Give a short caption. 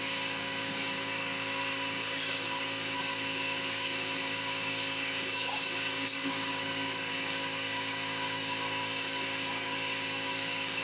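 Pressure washer running steadily at a constant pitch, with the hiss of its rotary surface cleaner spraying across stone pavers.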